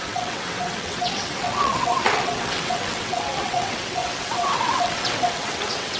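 A bird calls in the background with a long run of short, low, evenly spaced notes, about two or three a second. A wavering higher call comes in every two to three seconds over a faint outdoor hiss.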